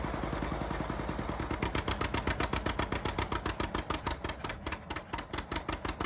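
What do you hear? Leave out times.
John Deere B two-cylinder engine running steadily under load, turning a cold John Deere 730 two-cylinder diesel over through a flat belt.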